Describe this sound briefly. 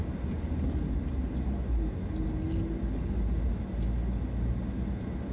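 Vehicle driving slowly on a dirt road, heard from inside the cabin: a steady low rumble of engine and tyres on the gravel, with a few faint ticks.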